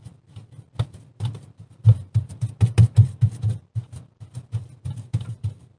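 Hand patting and smoothing wet clay onto a metal barrel stove: an irregular run of short, soft slaps and pats, coming fastest and loudest about two to three seconds in and thinning out near the end.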